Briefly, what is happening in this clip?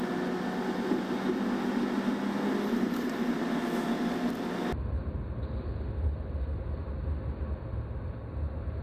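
Hyundai Grand i10 Nios petrol engine heard from inside the cabin under full acceleration.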